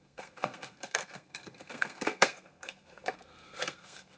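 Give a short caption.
A cardboard model-kit box being opened and its clear plastic packaging handled: irregular clicks, crackles and rustles.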